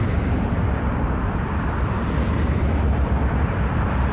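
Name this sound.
road traffic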